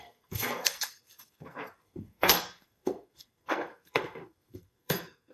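Irregular metal clicks and knocks as a telescoping magnetic pickup tool is handled and brought down onto a steel bolt to pick it up with its magnet tip. About a dozen short taps, the loudest about two and a half seconds in.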